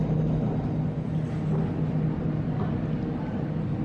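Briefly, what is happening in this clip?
Steady low mechanical hum of a supermarket's refrigerated display cases and store machinery, with a few faint clicks.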